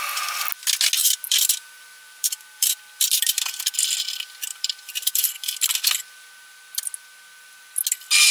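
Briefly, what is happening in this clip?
Small plastic and metal parts being handled on a workbench: a scatter of clicks and clacks from a plastic electrical enclosure and conduit fittings.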